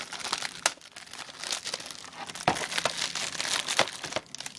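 Plastic on a DVD case crinkling and crackling as fingers handle and unwrap it, with a few sharp clicks.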